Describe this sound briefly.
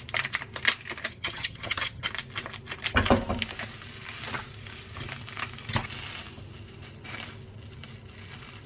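Beaten egg frying as a thin sheet in a nonstick pan, with a light sizzle and a wooden spatula scraping and tapping the pan.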